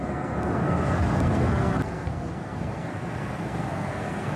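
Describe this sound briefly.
Honda CD-70 motorcycle's small single-cylinder four-stroke engine running on the move, with road and wind noise.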